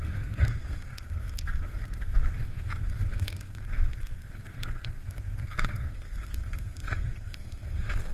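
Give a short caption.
Fischer skis scraping and chattering over crusty snow during a descent.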